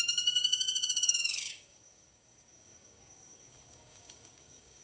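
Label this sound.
animal call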